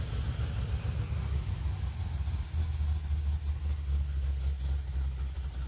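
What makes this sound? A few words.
truck engine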